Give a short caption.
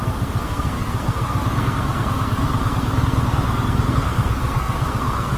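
2007 Yamaha Royal Star Tour Deluxe's V4 engine running steadily with a low, fast pulsing beat.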